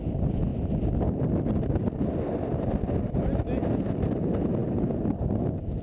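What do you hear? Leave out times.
Strong wind buffeting the microphone: a loud, continuous low rumble.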